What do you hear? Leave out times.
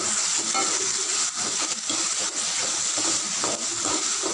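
Sliced onions and tomatoes sizzling in oil in a metal kadai while a spatula stirs and scrapes them.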